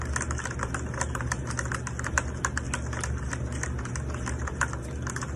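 Plastic spoon stirring a drink in a clear plastic cup, with quick, irregular clicking and scraping against the cup's sides. A steady low hum runs underneath.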